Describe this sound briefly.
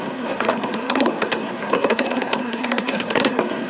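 Light, irregular clicks and taps as a grout float is pressed and tapped against a freshly laid sheet of ceramic penny tiles bedded in thinset.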